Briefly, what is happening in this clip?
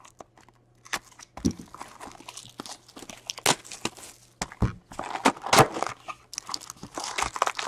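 Foil packs of 2017-18 Upper Deck Series One hockey cards being ripped open one after another.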